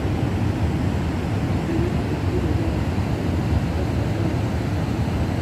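Steady rushing noise with a deep, fluttering rumble underneath, even in loudness throughout.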